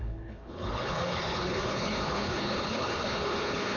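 Ninja blender motor starts about a second in, its pitch rising as it spins up, then runs steadily as it purées onion, ginger, garlic, hot peppers and herbs with oil in a single-serve cup.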